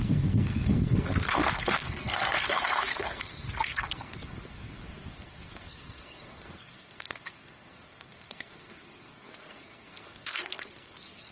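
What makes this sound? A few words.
fish splashing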